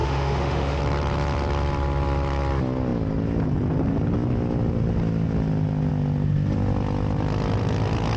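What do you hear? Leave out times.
Kramer 690 race bike's single-cylinder engine at racing revs, heard on board with wind rush.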